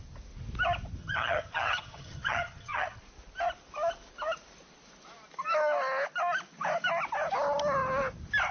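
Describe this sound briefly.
Pack of rabbit hounds baying in short, irregular calls.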